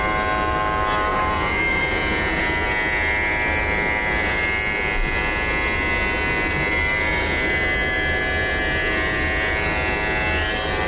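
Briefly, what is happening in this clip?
Electric pet hair clippers running with a steady buzz as they shave a Pembroke Welsh Corgi's coat.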